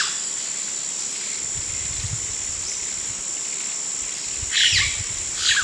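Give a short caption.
Pond-side outdoor ambience: a steady high-pitched insect drone under scattered bird chirps.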